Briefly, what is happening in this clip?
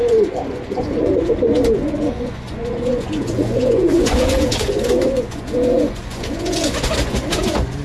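Several Birmingham Roller pigeons cooing, their coos overlapping almost without pause, with a few brief rustling sounds mixed in.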